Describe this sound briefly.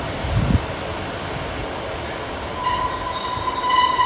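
Class 150 Sprinter diesel multiple unit rumbling slowly into the platform.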